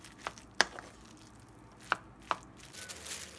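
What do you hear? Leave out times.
Sharp clicks and taps of a plastic bottle and a rice paddle against a ceramic bowl.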